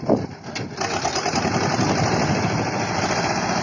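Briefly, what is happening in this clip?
Swaraj 724 XM tractor's diesel engine labouring as it pulls a fully loaded trolley through loose sand.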